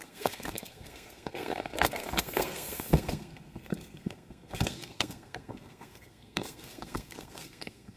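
Footsteps on a hard tiled floor, with irregular knocks and rustles from a handheld phone camera being carried, busiest about two to three seconds in.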